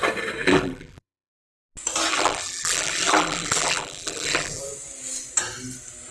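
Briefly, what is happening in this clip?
Metal spatula scraping and clinking against a metal kadai while stirring frying potato and jackfruit sabzi, over a light sizzle.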